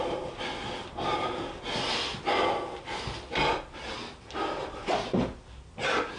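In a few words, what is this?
breathing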